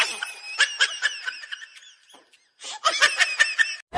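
Laughter in quick snickering bursts, in two runs with a short pause about two seconds in.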